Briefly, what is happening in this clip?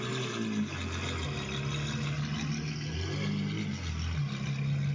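Ferrari supercar engine revving in several short blips as the car pulls away.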